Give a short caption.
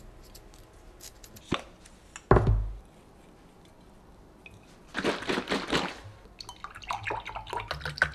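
Close-miked crunching and chewing of crispy fried chicken karaage, mixed with sharp clicks of chopsticks and dishes.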